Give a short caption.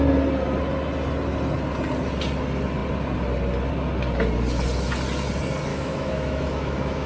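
Komatsu D31EX crawler dozer's diesel engine running steadily under load while clearing brush.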